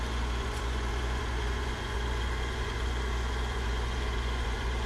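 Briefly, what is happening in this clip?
Compact diesel tractor engine idling steadily.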